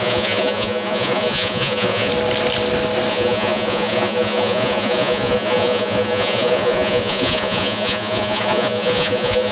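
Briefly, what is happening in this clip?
Vacuum cleaner running steadily with a crevice tool on carpet, sucking up scattered sequins and glitter. The debris rattles up the tool as many short clicks and crunches over the motor's steady whine.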